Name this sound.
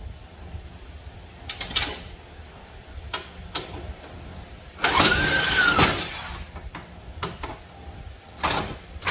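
impact wrench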